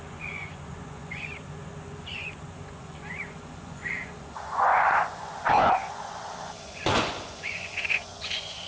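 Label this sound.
chirping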